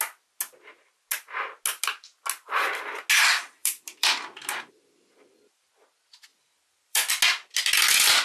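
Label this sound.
magnetic balls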